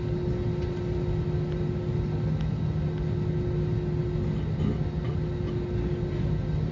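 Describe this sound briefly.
Airliner cabin noise: a steady low rumble of the jet engines and airflow, with a constant droning hum.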